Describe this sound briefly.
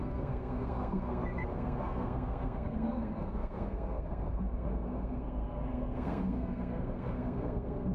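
Car interior driving noise: a steady low rumble of tyres on the road with the engine humming, its pitch wavering slightly with speed.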